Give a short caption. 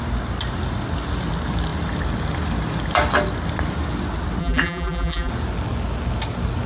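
Olive oil sizzling faintly and steadily in a skillet as fried sand fleas are lifted out, with a handful of sharp clicks from metal tongs.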